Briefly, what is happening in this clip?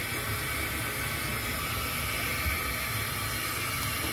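A steady hiss with a low hum underneath, the kitchen's background noise.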